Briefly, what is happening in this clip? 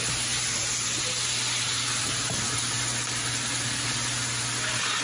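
Vegetables sizzling steadily in a large aluminium stir-fry pan over a low steady hum.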